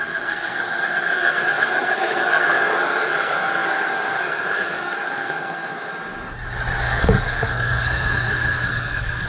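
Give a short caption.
Traxxas UDR radio-controlled truck's electric motor and drivetrain whining as it drives towing a trailer, the pitch rising and dipping slightly with the throttle.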